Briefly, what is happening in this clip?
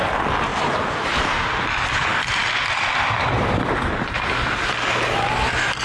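Hockey skates scraping and carving across rink ice, with occasional sharp clacks of sticks and puck on the ice.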